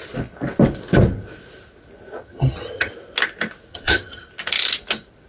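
Click-type torque wrench being set and fitted onto the cylinder head bolts of a Briggs & Stratton overhead-valve engine, the first torque pass on a new head gasket: a few handling knocks, several sharp metallic clicks, and a short quick run of ratchet clicking near the end.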